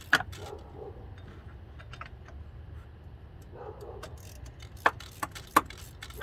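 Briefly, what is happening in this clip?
Sharp metallic clicks and clinks of hand tools working on fittings deep in a car's engine bay.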